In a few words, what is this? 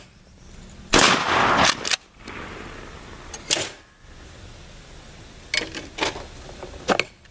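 shotgun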